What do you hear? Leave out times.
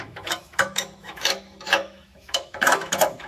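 Hand ratchet wrench tightening the nut on a carriage bolt: the pawl clicks in quick runs on the return strokes, between metal clinks of the tools against the steel.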